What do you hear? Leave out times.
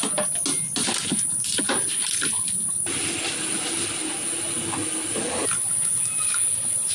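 Clicks and clinks of metal hand tools and engine parts as a Yamaha Serow 225 engine's cylinder head is fitted and its bolts are tightened with a torque wrench, over a steady high hiss.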